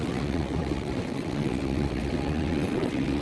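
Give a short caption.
Tour boat's engine running steadily as it cruises, with a low hum under the noise of wind and water.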